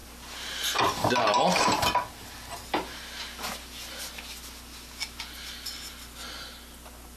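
Small clicks and knocks from a yellow wood-glue bottle and a dowel being handled at a workbench. The sharpest are right at the start and about two and a half seconds in, then only a few faint ticks.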